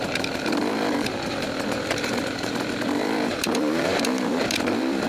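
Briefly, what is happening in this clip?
Two-stroke single-cylinder engine of a KTM 300 XC dirt bike on the trail, revving up and down repeatedly as the rider works the throttle, with scattered sharp knocks throughout.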